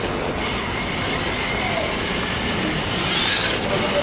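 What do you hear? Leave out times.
Electric motor of a 1:10 HSP Flying Fish RC drift car whining up and down in pitch as it is throttled and slid across hard tiles.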